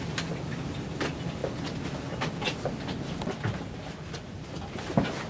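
Office room tone: a steady low hum with scattered light clicks and taps, then a few louder knocks near the end.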